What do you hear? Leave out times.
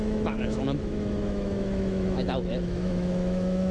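Sport motorcycle engine running under way, its pitch slowly rising and falling with the throttle over a steady rush of wind.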